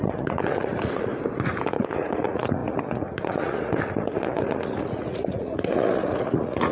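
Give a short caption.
Fireworks display going off across a lake.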